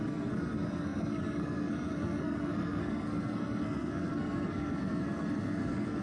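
EOGB Sapphire oil-fired boiler's burner running steadily, a constant rush of fan and flame with a low hum, firing during combustion setup with the fan at 75%.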